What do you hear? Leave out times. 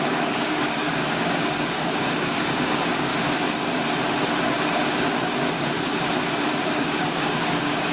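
Vitamix 5200 blender motor running at a steady high speed, churning an already smooth strawberry-banana smoothie of fruit and milk; an even, unchanging motor hum with a whirring rush.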